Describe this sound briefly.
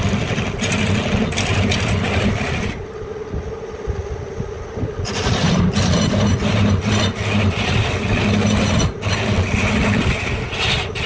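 A wooden branch being worked by hand with an abrasive tool.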